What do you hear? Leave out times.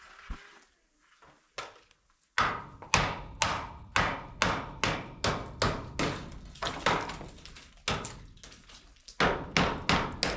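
Hammer striking the edge of a cinder-block door opening.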